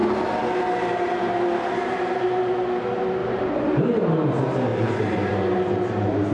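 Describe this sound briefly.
Porsche 911 GT3 Cup race car's flat-six engine running hard through a corner.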